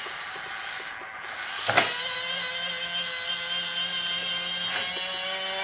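Electric tipper motor and gear drive of a Carson RC Mercedes-Benz Unimog model, whining steadily as it raises the bed under about half a kilogram of stones. There is a sharp click about two seconds in. The mechanism strains a little under the load at first.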